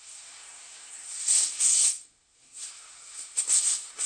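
Pistol-grade polyurethane foam adhesive gun dispensing in short spurts of hiss as its nearly empty can runs out: two spurts about one and a half seconds in, then more near the end.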